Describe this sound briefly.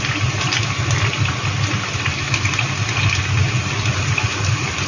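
Battered tofu sempol on skewers deep-frying in a small pot of hot oil: a steady sizzle with fine, continuous crackling as the pieces fry toward golden.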